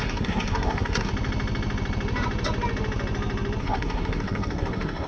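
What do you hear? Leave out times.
An engine running at a steady idle with a fast, even pulse.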